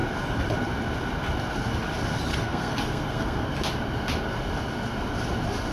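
Electric commuter train of the JR Itsukaichi Line heard from inside the carriage: a steady low running rumble, with a handful of sharp clicks in the middle.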